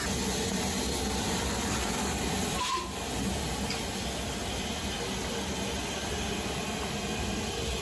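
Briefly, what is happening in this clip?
Narrow-gauge steam locomotive moving slowly along the platform, steam hissing from its cylinder drain cocks over the rumble of its wheels on the rails. The sound swells as it draws near.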